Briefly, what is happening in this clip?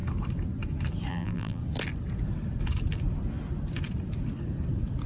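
Scattered sharp metallic clicks and jingles of fishing pliers and a topwater lure's treble hooks being worked out of a fish's mouth.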